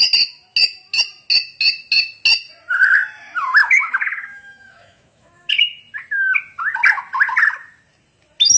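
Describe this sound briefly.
White-rumped shama of the Bornean race singing in full voice: a varied run of loud whistled and warbled phrases with short pauses between them.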